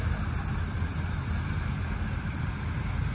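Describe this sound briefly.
Matharu 4600 combine harvester running steadily while working a wheat field, its engine and threshing machinery making a constant low, heavy drone, with a tractor running alongside.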